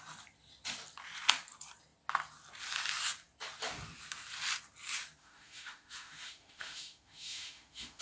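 Thin plastic kit sheets and small punched-out parts being handled and slid about on a cutting mat: faint, irregular rustling and scraping with light clicks, the sharpest about one and a half seconds in.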